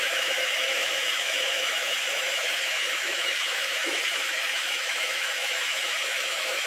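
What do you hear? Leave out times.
Homemade battery-powered mixer grinder, its 24 V DC motor spinning the blades in a small jar and grinding chopped wet food into a paste.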